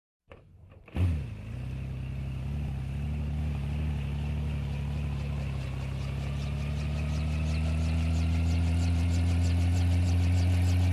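Helicopter starting up: after a moment of silence, a brief whir and a sharp jolt about a second in, then the turbine runs up with a slowly rising whine over a low steady drone. From about halfway through, a fast regular beat of the turning rotor comes in and quickens as the whole sound grows gradually louder.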